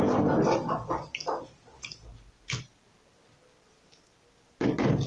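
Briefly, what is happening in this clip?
Plastic laundry-product bottles being handled and moved.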